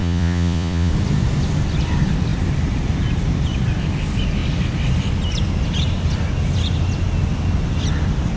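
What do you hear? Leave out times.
Outdoor garden ambience: birds calling and chirping at scattered moments over a steady low hum.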